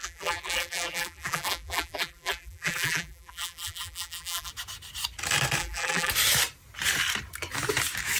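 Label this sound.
ink pad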